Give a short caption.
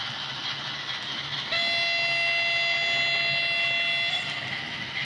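Sound-equipped model of a WDG-4P diesel locomotive.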